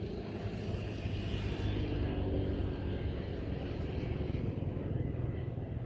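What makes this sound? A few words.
vehicle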